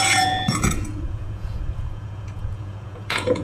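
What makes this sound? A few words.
metal parts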